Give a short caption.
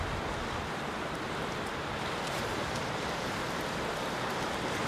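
Sea surf washing over the rocky shore, a steady rush of noise.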